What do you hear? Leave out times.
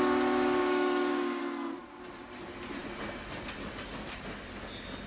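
Southern Pacific 4449 Daylight steam locomotive's chime whistle sounding three long blasts, each one chord of several notes that sags slightly in pitch as it ends.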